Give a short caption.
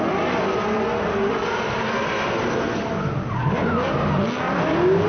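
Two drift cars sliding in a tandem drift, their engines running at high revs, with the pitch rising and falling as the throttle is worked, over the hiss and squeal of sliding tyres.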